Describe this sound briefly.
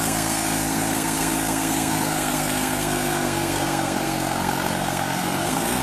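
Small farm tractor's engine running under load while the tractor is stuck in deep paddy mud.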